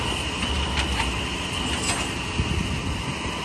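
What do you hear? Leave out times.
Flatbed tow truck's engine running steadily.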